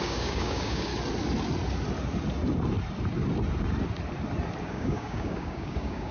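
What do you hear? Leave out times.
A heavy truck passing close by on the road.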